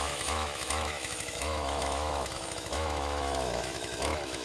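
Small petrol engine of a pole-mounted mechanical oil-palm harvester (Malaysian knife) running. It is revved in about six short throttle bursts, each rising and falling in pitch.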